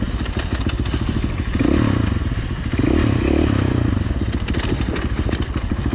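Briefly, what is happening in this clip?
2019 KTM 450 XC dirt bike's single-cylinder four-stroke engine under way on a dirt trail, revving up and down as the rider works the throttle, close to the microphone. Clatter and knocks from the bike over rough ground come through now and then.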